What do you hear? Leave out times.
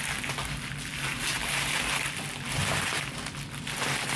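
Plastic packs of hard wax beads crinkling and crackling continuously as they are picked up, squeezed and stacked one after another.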